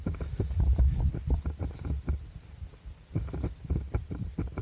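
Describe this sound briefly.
A runner's footsteps heard through the carried camera as quick, regular thuds, over a low wind rumble on the microphone.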